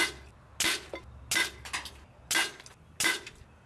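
FX Crown PCP air rifle firing a quick string of shots, five sharp pops in four seconds, each followed shortly by a fainter click.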